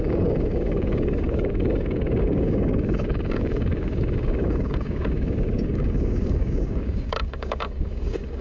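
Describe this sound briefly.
Steady wind rumble buffeting the body-worn camera's microphone, with scattered small clicks and rustles from gloved hands handling a rope cargo net.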